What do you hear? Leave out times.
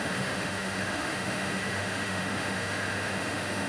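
Eudora Supernova 1002 front-loading washing machine washing a sudsy load: the drum motor runs with a steady low hum while the wet laundry tumbles.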